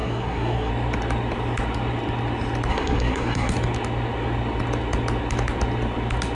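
Computer keyboard typing: scattered, irregular keystrokes over a steady low hum.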